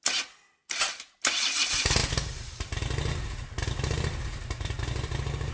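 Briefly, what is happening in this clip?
Motorcycle engine starting: two short bursts.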